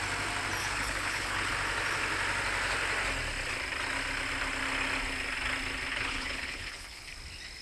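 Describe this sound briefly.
Heavy machinery engine running steadily.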